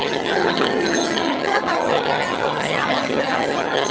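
Restaurant chatter: several voices talking over one another around a dining table, with glasses clinking now and then.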